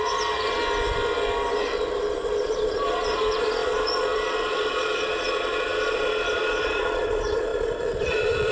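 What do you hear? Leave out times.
Onboard sound unit of a G-scale model diesel locomotive playing a horn in long, loud blasts with short breaks, over a low rumble of the running train.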